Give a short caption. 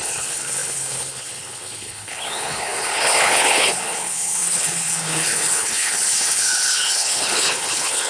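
Angle grinder with a cutting disc cutting through the steel of an old circular saw blade, a loud, steady grinding hiss.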